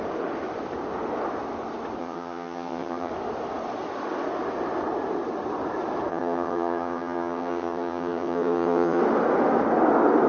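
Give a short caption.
Jet engine noise from a Boeing 737-800's CFM56-7B turbofans.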